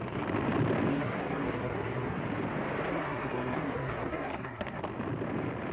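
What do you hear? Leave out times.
Brick tower collapsing during demolition.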